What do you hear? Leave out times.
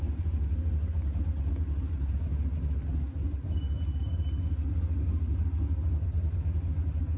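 Off-road vehicle's engine running steadily with a heavy low rumble.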